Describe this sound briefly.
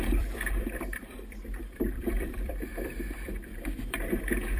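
Wind buffeting the microphone of a camera mounted low on a boat, a heavy rumble that rises and falls in gusts, with choppy river waves slapping and splashing against the hull.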